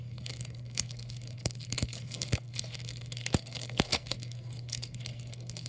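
Foil wrapper of a Pokémon TCG Unbroken Bonds booster pack crinkling and tearing as it is pulled open by hand, in irregular sharp crackles, over a steady low hum.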